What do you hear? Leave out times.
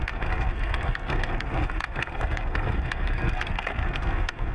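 Mountain bike's front wheel and suspension fork rattling over a rough dirt and rock trail at speed, heard through a GoPro mounted on the fork: a continuous dense clatter of small knocks and vibration.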